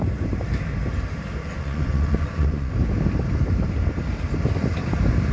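Mitsubishi motor grader's diesel engine running steadily as the machine drives across a dirt field with its blade down, grading the soil. Wind rumbles on the microphone.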